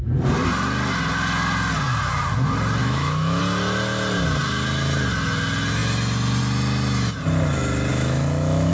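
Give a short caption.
Dodge Charger 392's 6.4-litre HEMI V8 revving hard during a line-lock burnout, the rear tyres spinning and smoking on the pavement.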